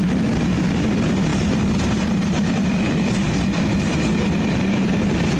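Freight train of covered hopper wagons rolling past close by: a loud, steady rumble of wheels on rail.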